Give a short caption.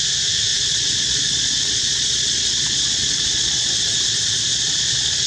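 A steady, high-pitched insect chorus: a continuous shrill drone that holds at an even level.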